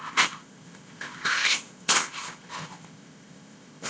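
Hard plastic die-cutting plates being handled and set aside, with a few sharp clacks and a brief scrape.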